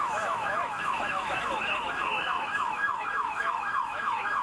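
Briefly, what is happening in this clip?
Emergency-vehicle siren in fast yelp mode.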